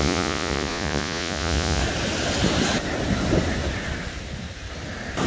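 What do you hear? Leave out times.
Pacific Ocean surf breaking and washing up a sandy beach, with wind rumbling on the microphone.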